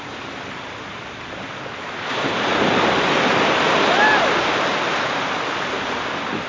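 Small waves breaking and washing up a sandy beach. A wave rolls in about two seconds in and slowly fades, with a brief high call that rises and falls near the middle.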